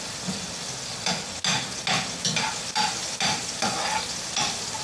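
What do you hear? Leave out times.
Chopped tomatoes sizzling in hot oil in a frying pan while being sautéed.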